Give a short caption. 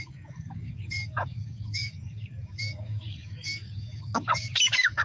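Grey francolins calling.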